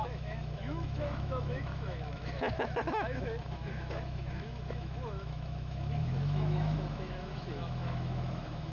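A Jeep's engine idling with a steady low hum. About six and a half seconds in, it revs up briefly and then settles back.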